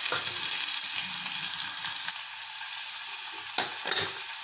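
Freshly added chopped onions sizzling in hot oil in a steel pot, the hiss slowly dying down as they cook. A sharp knock about four seconds in stands out above the sizzle.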